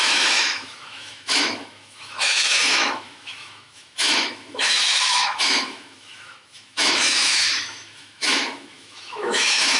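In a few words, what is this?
breathing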